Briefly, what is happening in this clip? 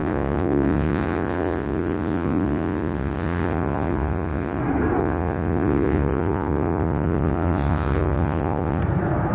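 A steady low outdoor rumble with a few soft swells and no distinct single event.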